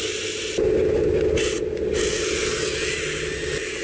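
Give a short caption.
Small remote-control tracked crawler running: a steady electric motor and gear hum with repeated short bursts of scraping as its tracks work down the metal ramp and through snow.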